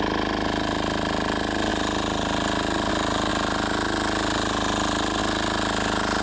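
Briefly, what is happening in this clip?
Diesel walk-behind tractor engine running steadily, at an even level throughout.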